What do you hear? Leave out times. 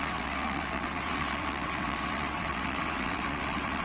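Deutz D4006 tractor's air-cooled diesel running steadily under load, driving a PTO flail mulcher with paddle flails that chews through brush and undergrowth.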